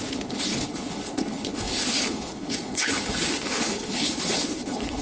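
Plastic and paper wrapping of a diamond painting canvas rustling under the hands as it is smoothed and pulled, with a sharper rustle about three seconds in.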